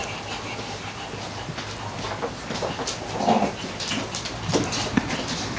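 Shih Tzu puppy whimpering in short calls, once at the start and again about halfway through, with scattered light clicks between.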